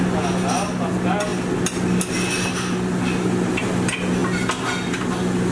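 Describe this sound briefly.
Busy restaurant kitchen: a metal spatula and pans clatter and knock repeatedly on a gas range and griddle over a steady mechanical hum.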